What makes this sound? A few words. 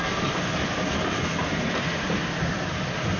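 steam train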